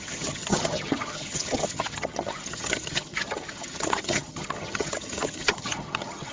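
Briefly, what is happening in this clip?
Sand-cement chunks crumbling and being crushed by hand: a dense run of gritty crackles and sharp crunches.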